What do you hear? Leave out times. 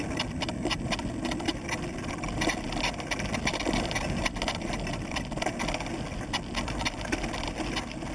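Mountain bike ridden along a rough forest trail: knobby tyres running over dirt and roots, with the bike clicking and rattling over the bumps.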